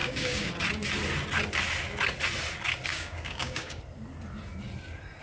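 Tailoring scissors cutting through cotton cloth along a marked diagonal line for a bias strip, a quick series of snips, about three a second, that stops about four seconds in.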